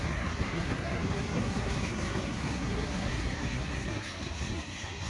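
Freight train of tank cars rolling past close by: a steady, loud rumble of steel wheels running on the rails.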